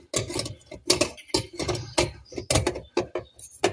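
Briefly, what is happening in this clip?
Irregular clicks, knocks and scraping as a fuel pump assembly is worked by hand down into the opening of a Jaguar XK8's steel fuel tank. The sounds come in short clusters with brief pauses between them.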